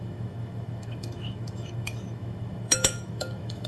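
Metal spoon scraping yogurt out of a ceramic cup and tapping it against a glass mixing bowl: light scattered clicks, then two sharp clinks about three seconds in.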